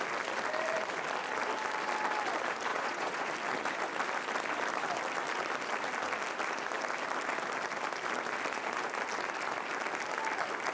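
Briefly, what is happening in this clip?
Theatre audience applauding steadily, with a few brief voices calling out over the clapping.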